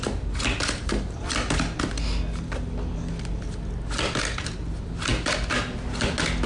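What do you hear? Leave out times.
A deck of oracle cards being shuffled by hand: bursts of quick clicks and flicks of card on card, with short pauses between the bursts.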